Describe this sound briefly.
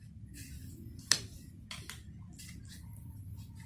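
A metal spoon scooping rice porridge from a ceramic plate.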